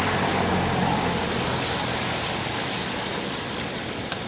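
Road traffic noise: a vehicle's engine hum fades away over the first couple of seconds, over a steady wash of rushing river water.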